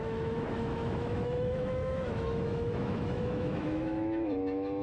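Sportbike engine at high revs on track, heard from an onboard camera. Its pitch climbs slowly under acceleration and drops sharply at upshifts about two and four and a half seconds in, over wind rush.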